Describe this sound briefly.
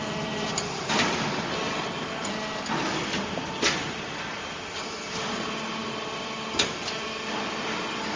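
Y83-500 hydraulic briquetting press running, its hydraulic power unit giving a steady hum.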